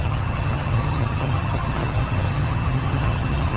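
Steady low hum with hiss and a thin high whine, unchanging throughout: constant machine-like background noise in the room.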